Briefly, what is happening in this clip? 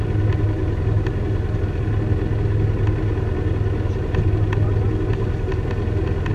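Motorboat's engine running steadily at low speed, a low, even hum with a few faint ticks over it.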